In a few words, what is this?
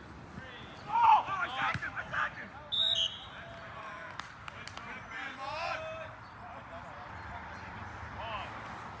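shouting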